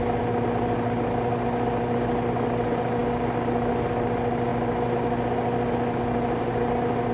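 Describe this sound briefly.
A steady machine hum of constant pitch, with several held tones over a low rumble that never changes.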